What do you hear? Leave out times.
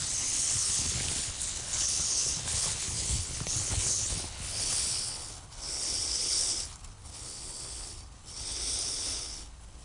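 Irregular bursts of rustling hiss from movement in clothing and grass.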